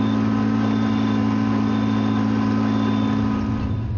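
Small engine of a riding rice transplanter running at a steady, unchanging speed, with a faint high tone coming about once a second. The engine sound breaks off near the end.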